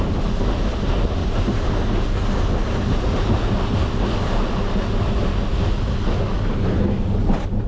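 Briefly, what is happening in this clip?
A motorboat's engine running steadily under way, with the rush of water and wind buffeting the microphone.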